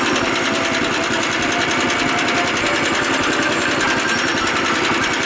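Cement mixer truck running: a steady, fast mechanical rattle.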